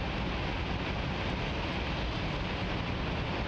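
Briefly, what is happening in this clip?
Steady rumble and rush of a Taiwan High Speed Rail 700T train heard inside the passenger car while running at speed, even and unchanging throughout.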